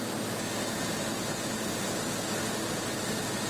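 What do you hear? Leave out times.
Zenair 601 light aircraft's piston engine and propeller running steadily in flight, heard from inside the cockpit, with a constant hiss of air over the airframe.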